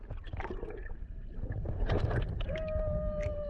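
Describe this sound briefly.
Camera going under the sea surface with a snorkeler.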